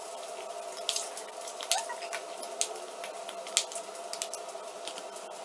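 A fork stirring wet chopped tomatoes and onions in a plastic bowl: soft squishing with several sharp clicks of the fork against the bowl, over a steady hum.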